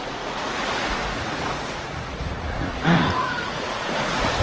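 Sea waves washing on the shore with wind buffeting the microphone, a steady rushing noise, with a brief louder sound about three seconds in.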